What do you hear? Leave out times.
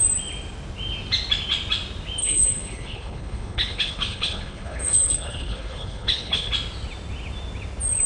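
Woodland songbirds singing.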